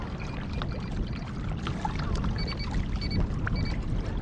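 Wind buffeting the microphone in a low, uneven rumble, with water splashing and trickling against a kayak hull and small scattered clicks.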